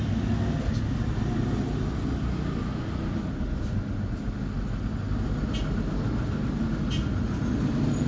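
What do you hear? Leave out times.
Steady low rumble of background noise, like traffic or a running vehicle.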